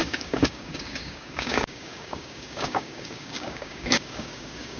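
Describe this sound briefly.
Scattered knocks and clicks of bamboo poles being handled and set down, with rustling and crinkling of banana leaves underfoot.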